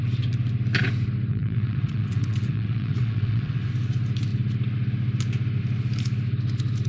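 Scattered light clicks and scrapes of a small screw being driven into a plastic model part with a screwdriver, with one louder scrape about half a second in, over a steady low hum.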